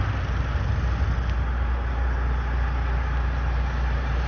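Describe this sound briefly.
Peterbilt 389 semi truck's diesel engine running at low speed, a steady low-pitched sound that grows gradually louder as the truck draws near.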